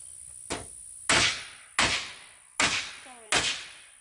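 Hammer blows at a door frame during an exterior door installation: five sharp strikes, roughly two-thirds of a second apart, the first lighter than the rest, each with a short ringing tail.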